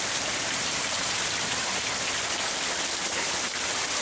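Heavy squall-line rain pouring down steadily, a dense hiss of drops.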